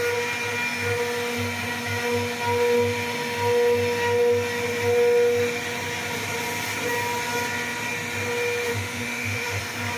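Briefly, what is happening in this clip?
CNC wood router's spindle running steadily with a high, even whine, over an uneven low rumble.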